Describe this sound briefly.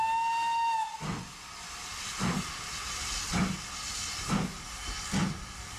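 Two-cylinder GWR Manor class steam locomotive 7812 Erlestoke Manor pulling away: a steady hiss of steam.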